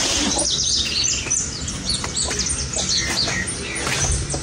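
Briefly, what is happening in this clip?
Chickens clucking faintly, with short high chirps and calls scattered throughout and a few light clicks.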